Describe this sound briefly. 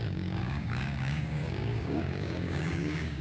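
Yamaha YZ450F dirt bike's four-stroke single-cylinder engine revving hard and backing off as the bike is ridden around a motocross track, its pitch rising and falling over and over with throttle and gear changes.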